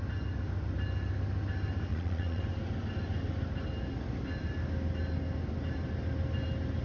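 Amtrak passenger train coaches rolling past close by: a steady, loud low rumble of wheels on rail. Over it, a grade-crossing bell dings about twice a second.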